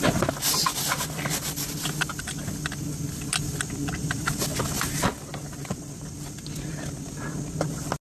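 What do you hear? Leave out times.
Handling noise from a Hulkman 85 jump-starter pack being lifted from its zippered case, set back and plugged in with a charging cable: scattered plastic clicks and knocks.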